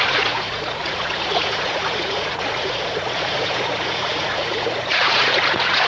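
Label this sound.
stream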